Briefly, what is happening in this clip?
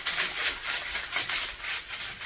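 Hands sliding and pressing over the clear plastic top-cover film of a diamond painting canvas, smoothing it flat.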